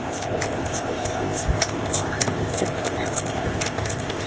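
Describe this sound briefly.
A pug licking a hand right at the microphone: a run of wet smacking and lapping clicks.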